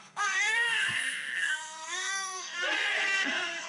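Newborn baby crying in two long, wavering wails that cut off suddenly near the end.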